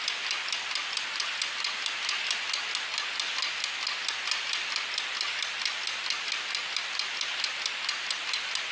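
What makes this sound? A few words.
kitchen timer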